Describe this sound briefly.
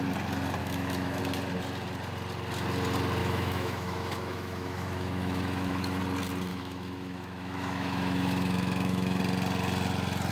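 2015 Lawn-Boy walk-behind gas mower running under load while cutting grass, its engine note holding steady.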